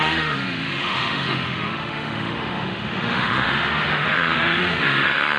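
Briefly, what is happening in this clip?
Motocross dirt bike engine revving hard as the bike comes closer, its pitch rising and falling several times.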